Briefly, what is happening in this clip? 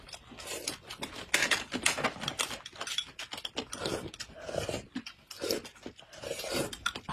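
Close-up eating sounds: noodles slurped and a thin corn drink sipped from glasses and spoons, with chewing and chopsticks and spoons clicking against bowls, plates and glass.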